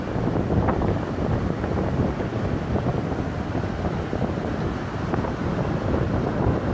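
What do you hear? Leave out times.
Small surf breaking and washing up a pebbly beach, with steady wind rumbling on the microphone.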